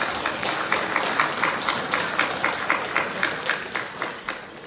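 Audience applauding, the clapping falling into a steady beat of about four claps a second, then fading out near the end.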